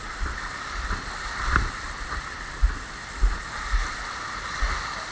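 Footsteps of a person walking down concrete steps and a dirt path, heard as low thuds close to the microphone about twice a second, with the carried camera jostling at each step. A steady background hiss runs underneath.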